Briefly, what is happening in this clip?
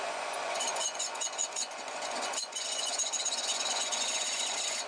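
Steel saw-blade stock being worked with tools.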